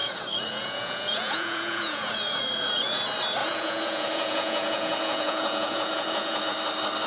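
DEKO 20 V cordless drill in first gear (slow, high torque) driving a Torx wood screw into a wooden beam: a steady motor and gearbox whine. Its pitch rises and falls back about one and a half seconds in, then holds steady until the motor stops abruptly at the end. The screw goes fully in without the drill running short of power.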